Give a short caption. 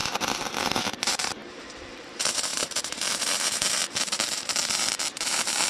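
Electric arc welding on a rusty steel tractor fuel tank.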